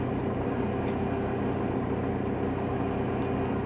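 Diesel engine of a railway maintenance motor car running steadily at idle, an even, continuous drone.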